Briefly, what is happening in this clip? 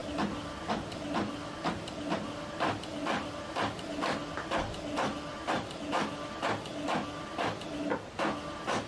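Epson EcoTank ET-4850 inkjet printer printing a page.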